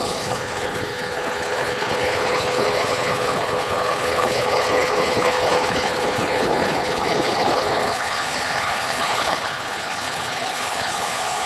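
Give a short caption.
Small two-stroke 330 grass-cutter engine fitted to a bicycle, running steadily under way, its pitch drifting slightly up and down.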